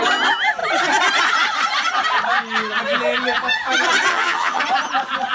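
A group of people laughing together, several voices at once, with excited high-pitched squeals.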